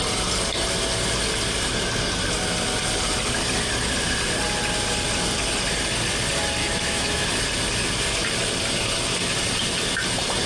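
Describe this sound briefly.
Steady stream of tap water pouring into a clear jar, filling it around a 3D-printed bell siphon as the water level rises toward the point where the siphon triggers.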